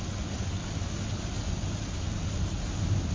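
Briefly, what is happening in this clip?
Car driving on a highway in a heavy downpour, heard from inside the cabin: a steady deep rumble of road and engine noise with a hiss of rain over it.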